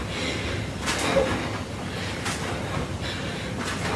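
A woman breathing hard from exertion, with short, hissy puffs about once a second between low background noise.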